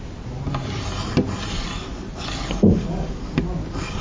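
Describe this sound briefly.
Faders of Audio Imperia FVDE MKI and MKII MIDI CC controllers being slid up and down by hand, giving a faint sliding noise with several sharp clicks. This is a comparison of fader noise between the two units: the MKII's faders are smoother and feel more solid, and the MKI's are a bit looser.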